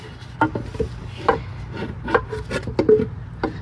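Knocks and scuffs on wood: four sharp knocks a little under a second apart, the last the loudest, with fainter scuffing between them.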